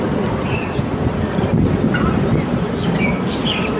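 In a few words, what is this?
bird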